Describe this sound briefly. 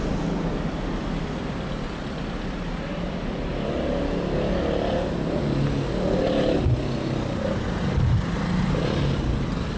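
Busy street traffic, with cars and motorcycles passing steadily.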